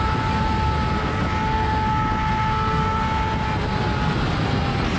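Yamaha R6 inline-four sportbike running through an Akrapovič full-system exhaust at a steady cruising speed, its engine note holding even, with heavy wind rush underneath.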